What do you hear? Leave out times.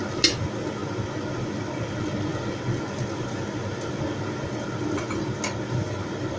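Sauce bubbling steadily in a clay pot of chicken and mushrooms over a gas burner, with the flame's even hiss beneath.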